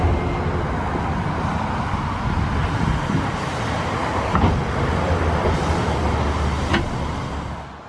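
Small W.G. Bagnall 0-4-0 saddle-tank steam locomotive moving slowly past at close range: a steady rumble and hiss, with two sharp clanks, one about four and a half seconds in and one about six and a half seconds in. The sound drops away shortly before the end.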